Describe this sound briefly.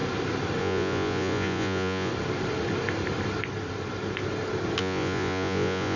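Steady background hum and hiss.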